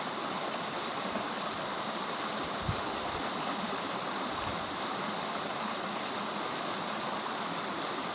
Kikutstua, Nordmarka, Oslo, Norvegia - Kikutstua, Nordmarka: brook in the forest
Kikutstua, Nordmarka, Oslo: brook in the forest.